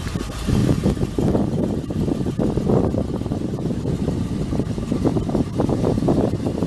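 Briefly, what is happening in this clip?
International 446 V8 engine of a 1981 International F1924 grain truck running.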